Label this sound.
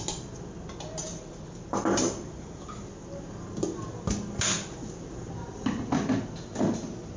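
mixer grinder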